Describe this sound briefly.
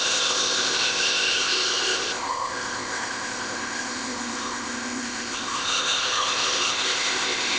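Wood lathe spinning a small wooden disc while a hand-held turning tool cuts its face: a hissing scrape over the steady hum of the machine.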